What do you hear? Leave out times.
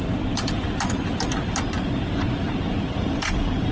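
Sharp clicks of push-buttons and switches on a fire truck's emergency lighting and siren control panel, over the steady low rumble of the idling truck.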